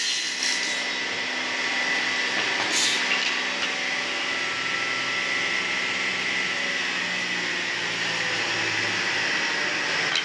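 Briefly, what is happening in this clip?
Table saw running with no load on the blade, a steady motor hum and blade whine.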